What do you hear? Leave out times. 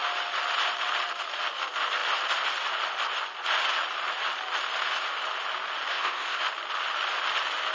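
Heavy rain hitting the car's windshield and roof, heard from inside the car as a dense, steady hiss.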